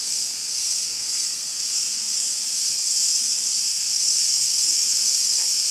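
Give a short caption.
Steady, high-pitched chorus of cicadas: an even, continuous shrill hiss with slight swells.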